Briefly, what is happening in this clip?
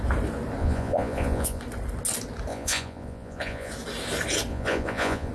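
Close-miked eating sounds.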